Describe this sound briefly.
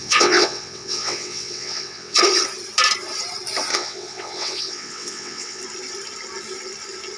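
A metal ladle stirring potatoes in oil and masala in a steel pot, knocking and scraping against the pot's sides again and again.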